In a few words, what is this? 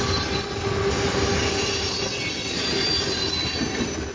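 freight train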